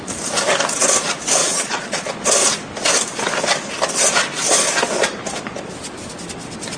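Fingers stirring seasoned flour in a stainless steel bowl: soft, repeated scratchy rubbing strokes that grow fainter over the last couple of seconds.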